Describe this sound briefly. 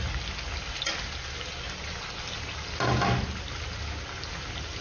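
Fermented soybean paste frying in hot oil in a metal kadai, with a steady sizzle.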